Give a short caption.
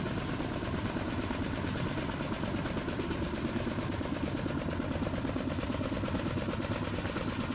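Kaman K-MAX helicopter's intermeshing twin rotors and turboshaft engine running in a hover, a fast steady beat of rotor blades, as it lifts a slung cargo load on a long line.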